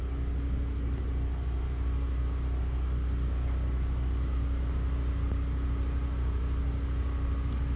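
Steady low outdoor hum, machine-like, with a faint steady tone over it, and a small click about five and a half seconds in and another at the very end.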